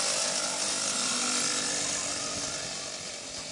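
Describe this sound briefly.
Go-kart's small engine running as the kart passes close by, the sound fading as it drives off down the track.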